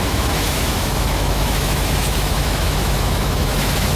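Fire hose spraying water onto a burning van, a steady rushing hiss over a low steady hum.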